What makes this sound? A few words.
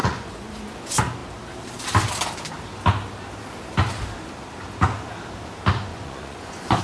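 footsteps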